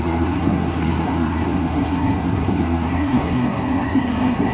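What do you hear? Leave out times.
Diesel engine of a Bimo tracked corn combine harvester running steadily as the machine crawls over a ditch on steel ramps, with a constant low hum.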